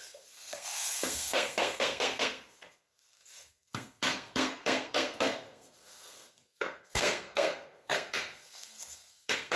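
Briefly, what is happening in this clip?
Hammer knocking on the edge of an 8 mm laminate floor plank through a wooden offcut held against it, in several quick runs of sharp knocks. This drives the plank's tongue-and-groove click-lock joint home, closing the gap.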